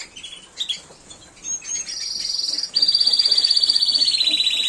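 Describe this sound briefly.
Timbrado Español canaries singing.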